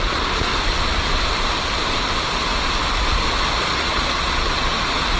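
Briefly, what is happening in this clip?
Rocky mountain stream rushing steadily over boulders and small cascades, heard close to the water, with a low rumble underneath.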